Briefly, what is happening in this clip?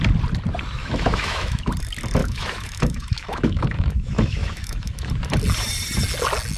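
Wind buffeting the microphone with a steady low rumble, while choppy water slaps and knocks against a plastic fishing kayak's hull in frequent short splashes.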